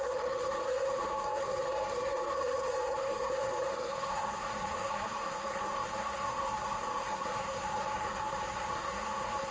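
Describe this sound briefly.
Servo-hydraulic road simulator running, shaking a car on its wheel pads: a steady mechanical hum with several held tones.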